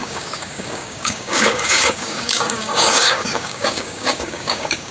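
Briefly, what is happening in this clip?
A person eating rice and fried chicken intestine with his hand: quiet chewing and wet mouth clicks, with fingers squishing and mixing rice on the plate. There is a steady run of soft clicks and a few louder brief rustles.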